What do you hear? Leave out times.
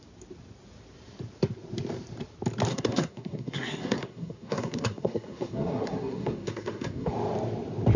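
Irregular clicking and tapping close to the phone.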